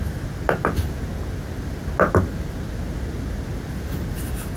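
Buttons of an IKEA STYRBAR smart remote pressed twice, each press a pair of quick, quiet clicks, the second press a little louder; the presses switch the LED lamp off.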